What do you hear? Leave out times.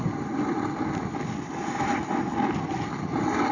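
A snowboard sliding and carving down packed snow. The edge scrape and wind on the pole-mounted camera's microphone make a continuous rough hiss that rises and falls unevenly.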